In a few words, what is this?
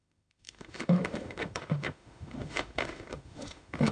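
soda fizz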